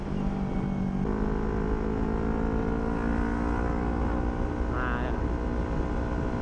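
Yamaha R25 parallel-twin engine running under way at a steady road speed, with wind rumble on the microphone. The engine note shifts about a second in.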